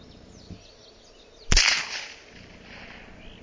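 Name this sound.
revolver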